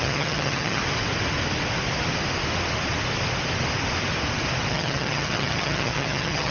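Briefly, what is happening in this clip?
Waterfall pouring over rock ledges: a steady, unbroken rush of falling water.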